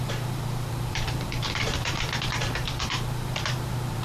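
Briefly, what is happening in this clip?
Typing on a computer keyboard: a few scattered keystrokes.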